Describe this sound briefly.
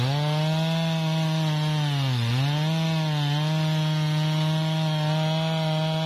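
Stihl MS660 two-stroke chainsaw cutting a teak log at full throttle, its pitch sagging and recovering under load.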